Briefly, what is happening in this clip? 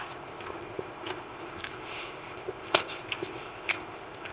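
A person eating close to the microphone: chewing and mouth noises.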